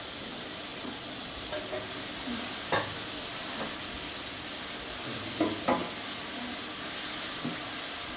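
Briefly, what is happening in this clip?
Wooden spatula stirring rice and water in a large aluminium pot, knocking sharply against the metal side now and then, over a steady hiss.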